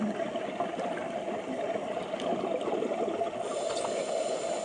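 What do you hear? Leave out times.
Scuba regulator breathing heard underwater.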